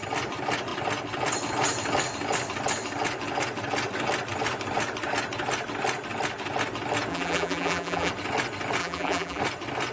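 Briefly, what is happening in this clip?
Wheat (foxtail) chain making machine running.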